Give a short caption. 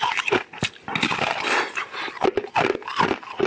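Thin star-shaped slab of green-coloured ice being bitten and chewed.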